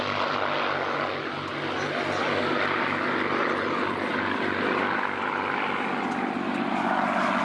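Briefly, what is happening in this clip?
Two Supermarine Spitfire Mk.IXs flying past in formation, their Rolls-Royce Merlin V12 engines running together.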